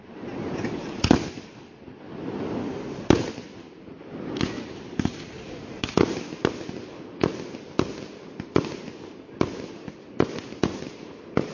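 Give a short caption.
Aerial firework shells bursting in a pyrotechnic display.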